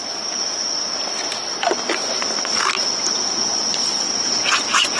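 A spoon clicking and scraping against a bowl as pancake batter is mixed, in a few scattered strokes about one and a half, two and a half and four and a half seconds in. Under it runs a steady high insect chirring.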